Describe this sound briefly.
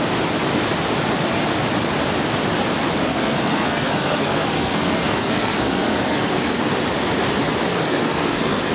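Steady rushing of a small waterfall pouring over boulders, close by and unbroken.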